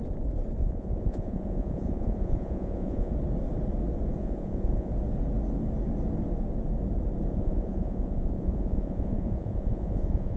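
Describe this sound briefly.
Solaris Urbino 18 articulated city bus running, heard from the driver's cab: a steady low engine and road rumble, with a couple of faint clicks.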